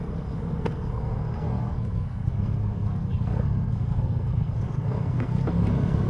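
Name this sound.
scooter engine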